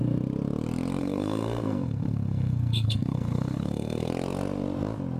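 Yamaha Fazer 250's single-cylinder engine through a straight pipe with no muffler, heard from the rider's seat. It revs up and eases off twice in stop-and-go traffic, its pitch rising and falling each time.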